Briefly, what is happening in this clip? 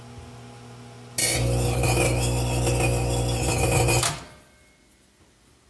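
1100-watt microwave oven running with a steady hum.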